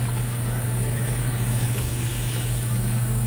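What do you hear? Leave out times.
Supermarket background noise: a steady low machine hum with a few faint clicks.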